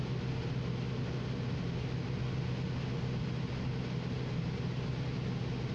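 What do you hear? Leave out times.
New Flyer XD40 diesel transit bus idling while stopped, heard from inside the passenger cabin: a steady low engine hum that does not change.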